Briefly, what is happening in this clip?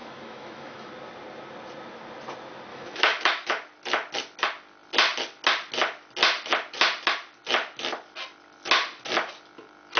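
Kitchen knife chopping a cucumber on a plastic cutting board.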